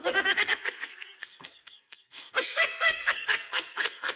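Laughter: two runs of quick, high-pitched laughing pulses, broken by a short pause about two seconds in.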